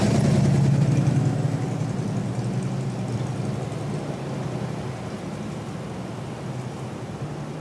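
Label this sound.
motorcade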